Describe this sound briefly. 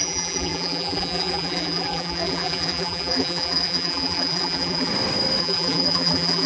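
Container freight train's wagons rolling past with a steady rumble of wheels on rail.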